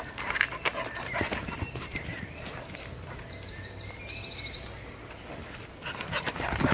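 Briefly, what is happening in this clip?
English springer spaniels panting and moving about in woodland undergrowth, with scattered crackles and rustles of twigs and leaves underfoot and a few sharper knocks.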